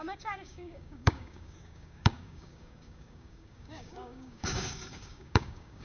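A basketball bouncing on an asphalt driveway: two single bounces about a second apart, then another near the end. Faint distant voices and a brief rush of noise come just before the last bounce.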